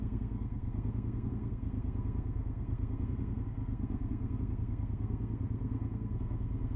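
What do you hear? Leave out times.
Motorcycle engine idling steadily while stopped in traffic.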